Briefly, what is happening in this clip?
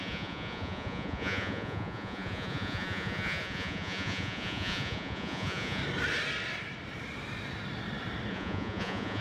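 MST FMX 2.0 LCG 1/10 RC drift car running on the track: its Team Powers brushless motor whines and its tyres scrub on the smooth surface in repeated surges as it slides through the corners.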